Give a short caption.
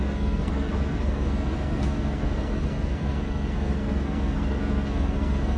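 Diesel-hauled heritage passenger train running along the line: a steady low rumble of the train on the rails.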